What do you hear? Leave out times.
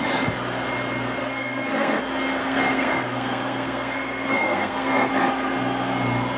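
Fakir 350 softbag upright vacuum cleaner running, with a steady motor hum and a constant high whine, as it is pushed back and forth over carpet.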